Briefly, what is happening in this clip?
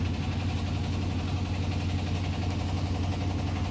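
Motorboat engine running steadily while the boat is under way, a loud, constant low drone with a fine, even pulse.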